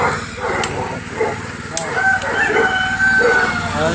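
A rooster crowing once, starting about two seconds in and ending in one long held note, over a low steady hum.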